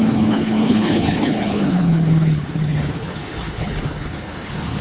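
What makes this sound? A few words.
SUV engine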